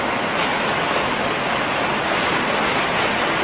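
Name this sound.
rain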